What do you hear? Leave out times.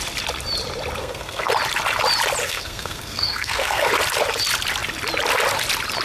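Shallow pond water sloshing and splashing as a person wades through it and works their hands in the water.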